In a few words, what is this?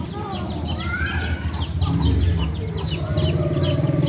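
chicken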